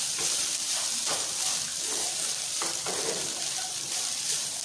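Sprouted moth beans frying in oil in a pan with a steady sizzle, stirred with a spoon that scrapes through them a few times.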